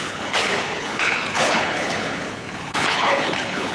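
Ice hockey skate blades scraping and hissing on the ice, with stick-on-puck clacks, echoing in an indoor rink; a sharp hit comes about three seconds in.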